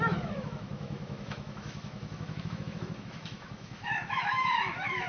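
A rooster crows once, loudest about four seconds in, over a steady low hum.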